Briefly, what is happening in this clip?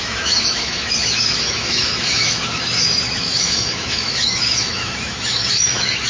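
Birds chirping and calling in a busy chorus of short, high calls.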